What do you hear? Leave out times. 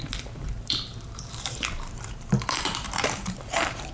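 Close-miked chewing and biting of food, with irregular crunches and small crackling clicks.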